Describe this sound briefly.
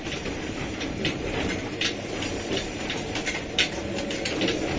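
Diesel locomotive running, with steady engine and wheel-on-rail noise, sounding its horn.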